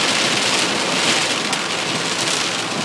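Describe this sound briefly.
Heavy rain beating steadily on a car's roof and windshield, heard from inside the cabin.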